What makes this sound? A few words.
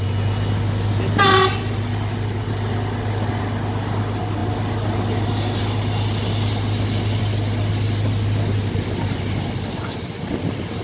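train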